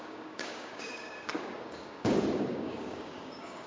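Batting practice in an indoor cage: a few sharp knocks of bat on baseball and of balls striking the screen and netting. The loudest and heaviest impact comes about two and a quarter seconds in and echoes away over about a second. A short ringing tone sounds around a second in.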